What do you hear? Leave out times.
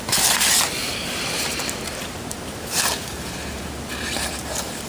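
Paper wax-pack wrapper of a 1985 Topps trading-card pack being torn and crinkled open by hand.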